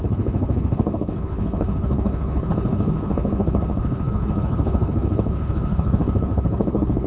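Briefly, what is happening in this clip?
Small helicopter's engine and rotor heard from inside the cabin on the approach to land: a steady, dense drone of rotor beats with a thin high engine whine.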